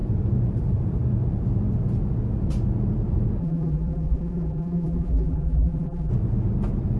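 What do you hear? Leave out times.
Steady cabin noise of an Airbus A380 in the climb: an even low rumble of engines and rushing air that holds constant throughout, with a few faint ticks.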